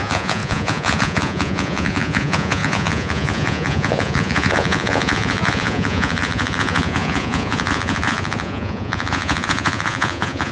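Rapid staged machine-gun fire, a long crackling run of sharp shots many times a second that breaks off briefly near the end and then starts again, with aircraft engines droning underneath.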